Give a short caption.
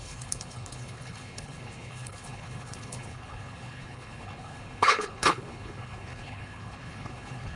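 Frozen gyoza frying in an oiled pan, with faint scattered crackling over a steady low hum.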